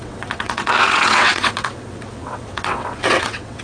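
Felt-tip marker rubbing on an inflated latex balloon as a black area is coloured in. It makes a dense scratchy rubbing for about a second and a half, then a couple of short strokes near the end.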